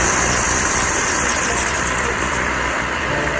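Steady hiss of a camp stove burner under an aluminium stovetop moka pot, with the coffee brewing up into the top chamber.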